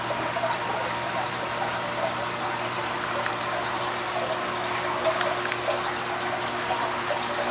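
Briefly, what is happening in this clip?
Steady trickling and splashing of water circulating in a large home aquarium, over a steady low hum.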